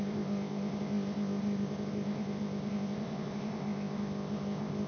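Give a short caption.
F-15C Eagle jet engines starting up: a loud turbine whine spooling up and settling into a steady run.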